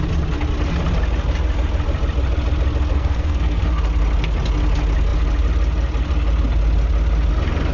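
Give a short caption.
UTB 445 tractor's diesel engine running steadily while driving, heard from inside the cab.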